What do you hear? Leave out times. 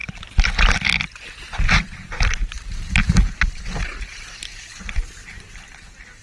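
Water splashing and sloshing around the camera at the surface.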